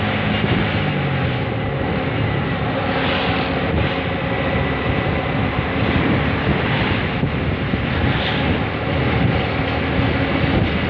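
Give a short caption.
Motor vehicle engine and road noise at driving speed, with wind noise on the microphone.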